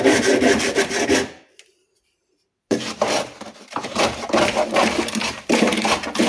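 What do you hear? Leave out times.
Built-up frost and ice being scraped by hand off the inside walls of a chest freezer with a plastic scraper, in quick repeated scraping strokes.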